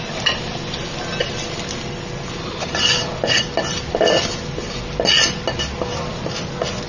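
A slotted spatula scraping fried green chillies out of a non-stick kadai into a glass bowl: irregular scrapes, taps and knocks of spatula on pan and bowl, a few louder scrapes in the middle.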